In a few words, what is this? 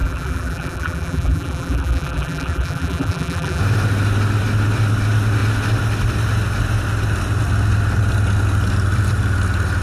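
motorcycle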